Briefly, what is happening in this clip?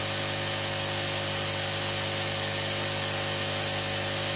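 Aoyue 968 hot air station's air pump running steadily, a hum over the hiss of air blowing through the hot air hose.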